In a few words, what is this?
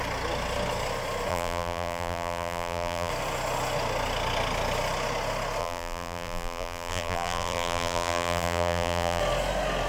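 tractor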